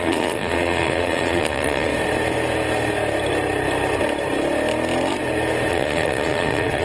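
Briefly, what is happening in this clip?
Honda XR250R dirt bike's single-cylinder four-stroke engine running under load on a trail ride, its revs rising and falling with the throttle.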